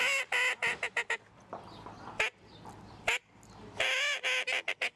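A duck call blown by mouth, giving two runs of quacks, each a longer first note followed by several quicker, shorter ones. There are a couple of sharp clicks between the runs.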